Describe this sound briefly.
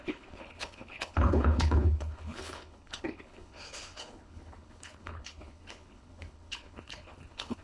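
A person chewing food close to the microphone, with many small wet clicks and smacks.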